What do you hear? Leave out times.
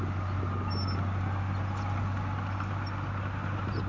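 Komatsu crawler bulldozer's diesel engine running steadily with a low, even hum while the dozer works.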